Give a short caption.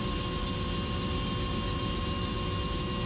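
Helicopter's turbine engine and rotor running steadily: a constant high whine over a loud, dense low rumble.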